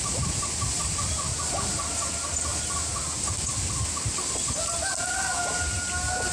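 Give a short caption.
Bird calling.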